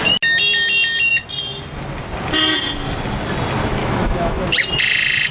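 Street traffic rumble with vehicle horns: a high, broken horn tone for about a second near the start, a short toot about two seconds in, and a rapid high trill near the end.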